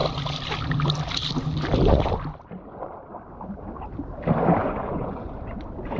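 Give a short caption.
Water rushing and gurgling along the hull of a P&H Cetus sea kayak under way, recorded right at the waterline, with small splashes throughout.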